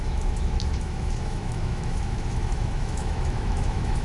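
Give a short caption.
Chopped garlic frying in a little oil in a large steel wok: a soft sizzle over a steady low rumble, with a few light taps of a knife against the pan.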